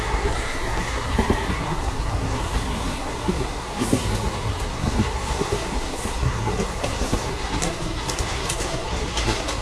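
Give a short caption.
ICF passenger coach running along the track, heard from its open doorway: a loud, continuous rumble of wheels on rail with the clickety-clack of rail joints.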